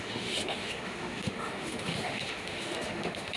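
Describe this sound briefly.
Handling noise of paper sheets and a plastic glue bottle: scattered light clicks and rustles over a steady background hiss.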